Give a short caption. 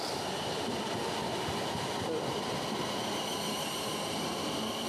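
Class 450 Siemens Desiro electric multiple unit pulling out along the platform: a continuous loud rumble of wheels on rail with a steady electric whine from its traction equipment as it gathers speed.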